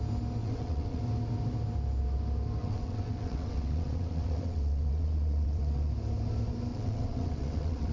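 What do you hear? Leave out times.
Volvo B7TL double-decker bus running, heard from the upper deck: the engine and ZF automatic gearbox whine steadily.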